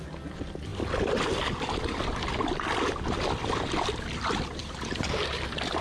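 Shallow stream water splashing and sloshing irregularly as a dip net and hands work through it.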